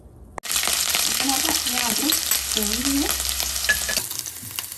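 Chopped ginger deep-frying in hot oil in a kadhai. A loud crackling sizzle with many sharp pops starts suddenly about half a second in, then drops to a quieter, steadier sizzle about four seconds in.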